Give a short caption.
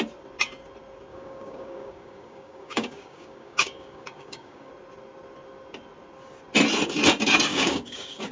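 A few light metal taps and clicks.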